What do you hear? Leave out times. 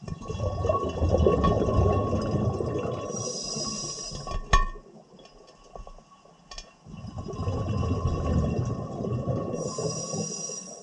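Scuba diver breathing through a regulator underwater.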